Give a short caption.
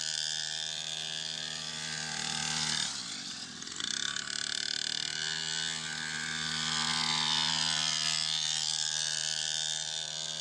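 Small mini dirt bike engine running at a steady part throttle.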